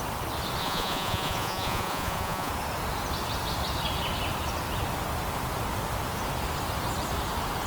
Ambient field recording for Central Park Archives project 2020.
Recorded with Zoom H4n.